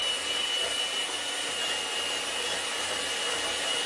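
Electric hand mixer running at a steady speed with a constant high whine, its twin wire beaters creaming soft room-temperature butter in a glass bowl.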